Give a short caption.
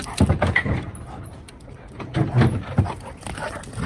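Dogs playing rough and chasing each other, with short dog vocalizations in a few bursts.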